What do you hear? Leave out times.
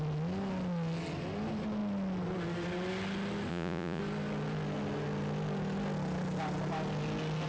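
Banger cars' engines revving.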